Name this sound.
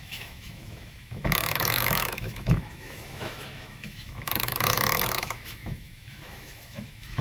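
breathing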